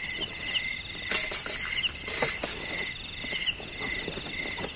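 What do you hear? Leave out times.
Night insects, crickets among them, chirping in a steady pulsing chorus, several layers at different pitches. A few light knocks of camp gear being handled are scattered through it.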